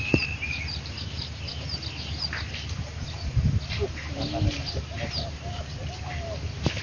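Birds calling: quick high chirps through the first half, then a string of short lower calls from about four seconds in, with a few sharp clicks.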